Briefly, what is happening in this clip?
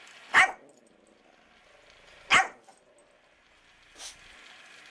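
Yorkshire terrier barking in short, sharp yaps.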